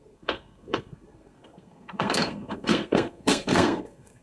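Hand handling a padded fabric seat-cover bag on a sport bike's rear seat. Two light clicks come first, then a quick run of soft rustling taps about two seconds in as the hand presses and pats the cover.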